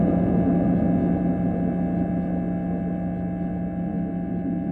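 A sustained drone of held, ringing tones slowly fading out at the end of an eerie ambient soundtrack.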